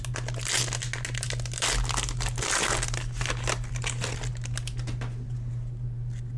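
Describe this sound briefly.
Plastic wrapper of a Threads baseball card pack crinkling and tearing as it is opened by hand, in irregular crackly bursts.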